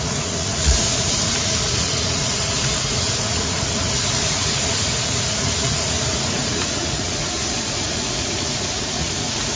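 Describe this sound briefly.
Head-on shrimp in olive oil sizzling steadily on a smoking-hot flat griddle pan.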